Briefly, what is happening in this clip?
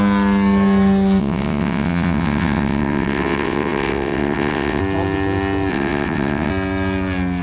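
Radio-controlled aerobatic model airplane's engine and propeller droning in flight.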